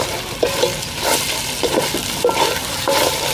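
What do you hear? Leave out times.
Chili and pounded spice paste sizzling in hot oil in an aluminium pot as a wooden spoon stirs and scrapes it, with frequent short knocks of the spoon against the pot.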